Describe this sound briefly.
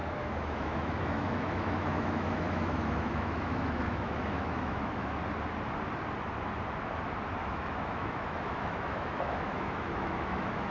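Siemens light-rail trolley coming into the station.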